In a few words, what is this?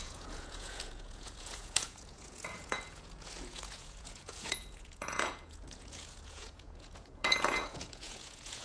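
lamp parts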